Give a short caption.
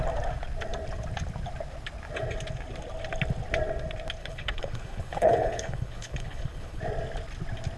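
Underwater sound picked up through a GoPro's waterproof housing: muffled, gurgling water movement with scattered small crackles and clicks and a few louder knocks.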